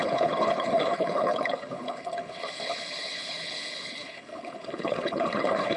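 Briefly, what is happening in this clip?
A scuba diver's regulator breathing underwater: five long rushes of exhaled bubbles, alternating with the hissing draw of each inhalation.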